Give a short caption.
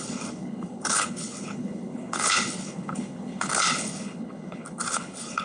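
A knife cutting through an onion.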